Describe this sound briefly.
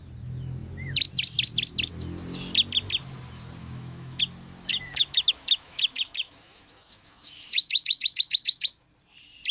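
Bar-winged prinia (ciblek) singing.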